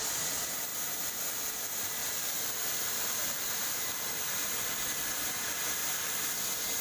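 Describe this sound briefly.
Helicopter turbine engine running with the helicopter parked on the ground: a steady high whine with the rotor's rush beneath it, level and unchanging.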